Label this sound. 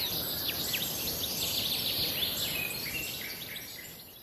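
bird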